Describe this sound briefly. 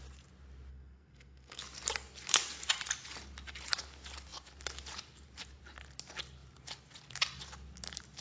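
Hands kneading and squeezing a thick, sticky slime, giving irregular crackles, clicks and wet pops as it is pressed and pulled.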